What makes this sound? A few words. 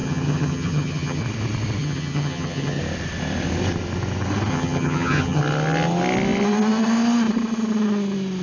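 motorcycle engine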